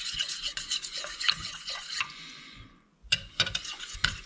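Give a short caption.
Metal spoon stirring and scraping around the inside walls of a stainless steel pot of warm gelatine syrup, working the gelatine off the sides.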